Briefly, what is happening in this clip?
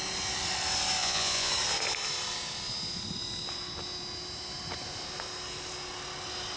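Electric RC helicopter (eSky Belt CP on a B.A.D. flybarless frame) in flight, its motor and rotor making a steady high whine whose pitch swoops up and down as it passes back and forth.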